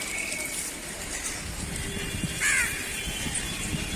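A crow caws once, a short call falling in pitch, a little over two and a half seconds in, over a low rumbling noise on the microphone.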